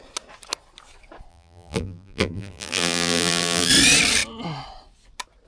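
A DeWalt 20V cordless impact driver runs for about a second and a half, starting about two and a half seconds in, backing out a screw, and winds down as it stops. Before it there are a few scattered knocks and clicks of tool and lumber handling.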